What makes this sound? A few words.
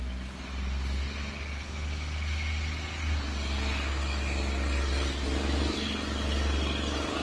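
vehicle engine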